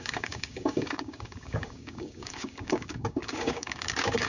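Plastic packet of crispy-fry batter flour crinkling as it is tipped and shaken over a plastic tub, with the flour pattering into the tub in many quick, irregular rustles and ticks.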